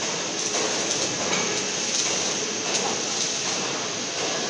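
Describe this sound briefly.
Steady mechanical running noise from a submerged-arc welding gantry at work, with scattered faint clicks and crackle.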